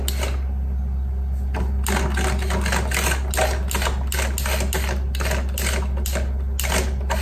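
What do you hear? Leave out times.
Handheld battery milk frother whisking milk in glasses of iced coffee, its small motor running with the whisk rattling fast against the ice cubes and glass. It runs in two long spells with a short pause between.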